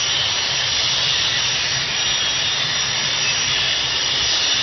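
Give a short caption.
Model Union Pacific gas-turbine locomotive's sound system playing a steady hissing rush with a high whine, along with the freight train running on the layout's track.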